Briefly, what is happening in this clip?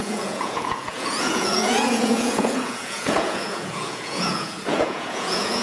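Radio-controlled monster truck motor and gear drive whining, its pitch rising and falling with the throttle, with a few sharp knocks from the truck hitting the track.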